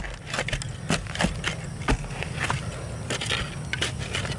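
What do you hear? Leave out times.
A metal spade digging into moist, root-filled soil: several sharp strikes of the blade into the ground, with scraping and loose dirt thrown aside and falling between them.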